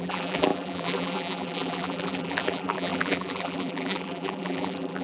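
A phone's microphone rubbing against clothing while it is carried at a walk: a steady rushing noise with a few light knocks.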